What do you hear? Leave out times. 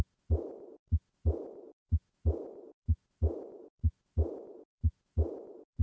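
Heart sounds of aortic regurgitation.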